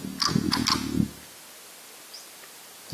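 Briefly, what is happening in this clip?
A hummingbird at the feeder giving a series of short, sharp clicking chips close to the microphone.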